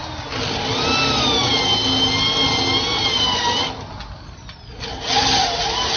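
Electric drill boring a hole through a small metal plate, the bit squealing with a wavering pitch as it cuts. One long run of about three seconds, then a shorter burst near the end.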